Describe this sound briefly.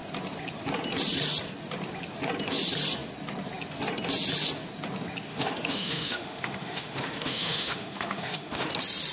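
Automatic pre-insulated terminal crimping machine running through its repeating cycle: a steady mechanical clatter.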